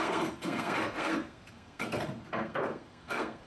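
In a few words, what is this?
sprocket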